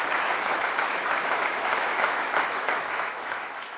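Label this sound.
audience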